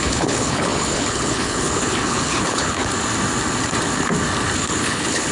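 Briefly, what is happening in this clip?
Chicken pieces frying quietly in a skillet on a propane camp stove, a faint steady sizzle, with a few sharp clicks of the spatula against the pan.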